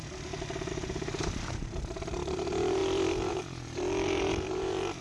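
Pit bike's small single-cylinder engine revving up and down under the rider's throttle, its pitch rising and falling several times with a brief drop off the throttle a little before the four-second mark.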